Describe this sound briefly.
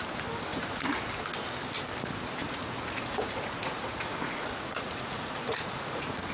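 Small dogs, a Maltese among them, gnawing raw meaty bones.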